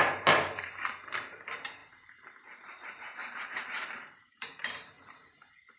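A plastic pouch of frozen milk being crushed by hand to break it up and tipped into a plastic blender jar: a run of sharp clicks and knocks, a rustling stretch in the middle, then two more sharp knocks.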